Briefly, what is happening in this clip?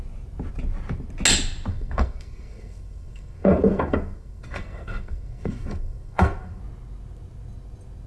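Handheld manual can opener being cranked around the rim of a metal food can.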